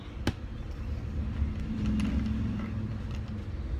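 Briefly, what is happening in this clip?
Small plastic building bricks clicking and clattering as they are picked through by hand on a wooden table.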